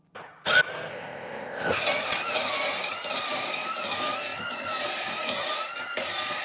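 Wanvoapls shaved ice machine starting with a click about half a second in. From about one and a half seconds in, its stainless steel blade shaves a block of ice in a steady grinding crunch over a wavering motor tone.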